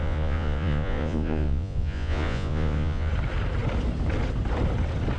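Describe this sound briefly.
Mountain bike ridden fast down a dirt trail: wind buffets the microphone in a steady low rumble over the hiss and rattle of tyres on the trail.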